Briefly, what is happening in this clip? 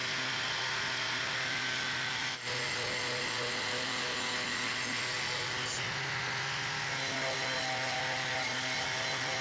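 Angle grinder running steadily with a wire brush scouring rust off the inside of a thin steel fan part.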